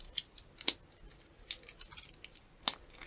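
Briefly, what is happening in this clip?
The stainless steel bracelet and fold-over clasp of a Pagani Design PD1685 being handled.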